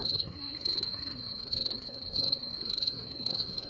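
Cricket chirping at night: a high, steady trill that swells in regular pulses about twice a second.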